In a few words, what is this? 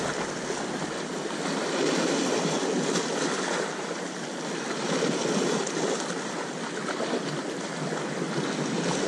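sea waves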